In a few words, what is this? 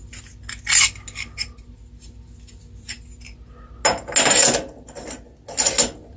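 lathe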